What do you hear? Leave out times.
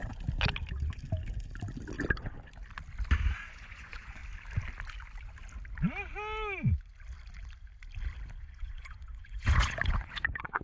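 Underwater camera audio during a spearfishing dive with a speared diamond trevally on the shaft: water sloshing and gurgling, with scattered knocks and clicks.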